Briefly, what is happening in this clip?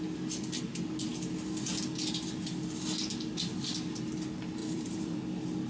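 Hands scrunching and combing through damp curly hair coated in conditioner and mousse, giving faint crackling, squishing rustles over a steady low room hum.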